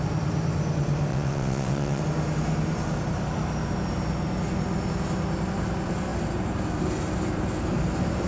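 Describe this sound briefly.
VDL SB200 bus with Wrights Pulsar body heard from inside the saloon while under way.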